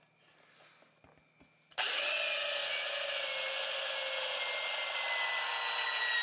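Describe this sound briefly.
Restored Zephyr electric drill running with a twist bit boring into a wooden board, in three long runs with short stops between.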